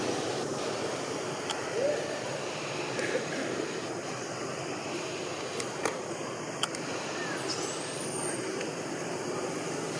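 Steady hiss of outdoor forest ambience, with a few faint clicks and one brief high chirp about two-thirds of the way through.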